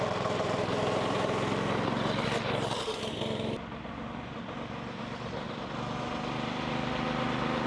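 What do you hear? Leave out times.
Predator 212 single-cylinder four-stroke engine, still fitted with its governor, running a small go-kart at speed. The engine pitch rises and falls as the kart drives around.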